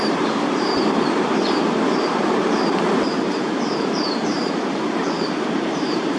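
A small bird chirping over and over, short high notes sliding downward about twice a second, over a steady low hum of distant city traffic.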